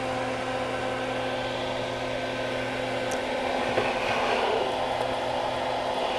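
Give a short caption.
Soldering fume extractor fan running with a steady hum and whir.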